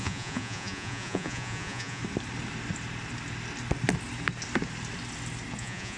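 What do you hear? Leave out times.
Rice frying in ghee in a pan: a steady sizzle with scattered sharp pops and clicks.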